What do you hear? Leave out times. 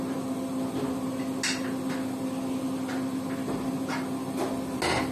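Light clicks and knocks of plastic stacking-kit rails and a cordless drill being handled on a washing machine's steel top.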